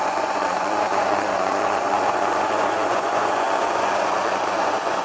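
Ryobi 40V HP brushless 20-inch cordless chainsaw (RY405110) cutting under load through a thick, freshly fallen oak log. Its electric motor gives a steady whine that wavers slightly in pitch as the load changes, over the rasp of the chain cutting wood.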